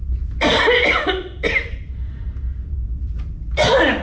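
A woman coughing: two coughs close together about half a second in, then one more near the end.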